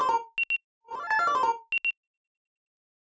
Sound effects > Objects / House appliances
improved ringtone
I used FL Studio 21 and Audacity to make this sound.
mobile, phone, ring, ringtone, smartphone